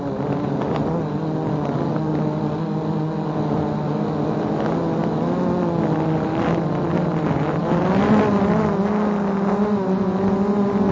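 Multirotor drone's propellers and motors whining close to the onboard microphone, a steady multi-toned hum whose pitch shifts as it manoeuvres low over the grass, rising about seven and a half seconds in and again near the end.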